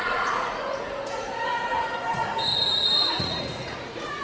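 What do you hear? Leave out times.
A volleyball bounced and struck during a serve and rally.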